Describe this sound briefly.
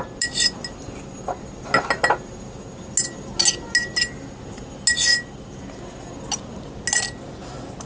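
A metal spoon clinking and scraping against a stainless-steel mortar while crushed mint paste is scraped out of it. The clinks come about a dozen times at irregular intervals, each sharp and briefly ringing.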